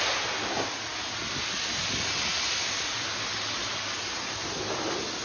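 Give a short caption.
High-pressure car-wash wand spraying water onto a van's body: a steady rush of spray that rises and falls in level as the jet moves.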